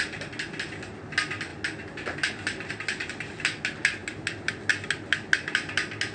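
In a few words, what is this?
knocking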